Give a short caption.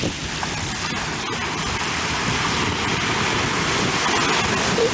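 Steady wind noise on the microphone over the constant wash of surf on a pebbly beach.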